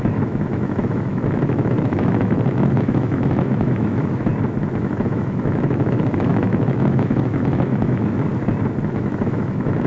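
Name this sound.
rocket engine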